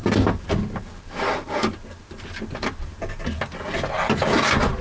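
Power-window regulator and motor assembly being worked into place inside a truck door, knocking and scraping against the door's inner frame. A quick cluster of clicks and knocks at the start, then scattered rubbing, with a louder scrape near the end.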